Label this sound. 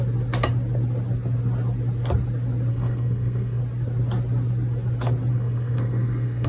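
weaving loom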